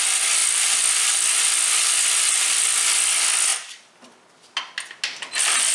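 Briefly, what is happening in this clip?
Power ratchet running bolts at the front of the engine, by the water pump.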